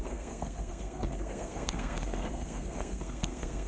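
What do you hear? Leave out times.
Wind buffeting the microphone: a steady low rumble and rushing noise with no pauses.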